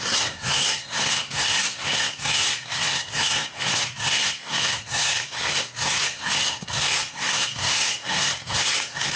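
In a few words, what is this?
hand saw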